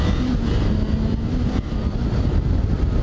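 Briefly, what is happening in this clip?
Motorcycle engine accelerating hard.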